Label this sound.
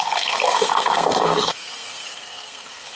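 pouring liquid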